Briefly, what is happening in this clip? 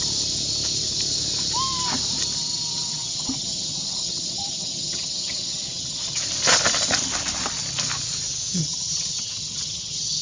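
Steady high-pitched drone of forest insects.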